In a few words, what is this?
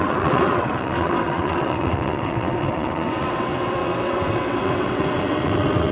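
electric dirt bike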